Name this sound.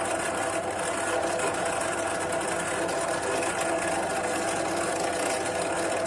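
drill press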